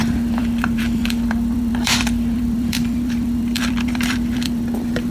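Hands handling a CD in the clear plastic tray of a digipak: light plastic clicks and scrapes as the centre hub is pressed and the disc is lifted out, with one sharp, much louder click about one and a half seconds in. A steady low hum runs underneath.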